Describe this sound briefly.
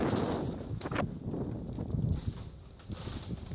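Car tyres rolling slowly over the loose wooden deck planks of a suspension bridge: a low rumble with many irregular knocks and clacks as the boards shift under the wheels.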